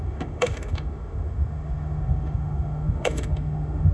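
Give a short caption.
Small bird pecking at a pickup truck's side window glass.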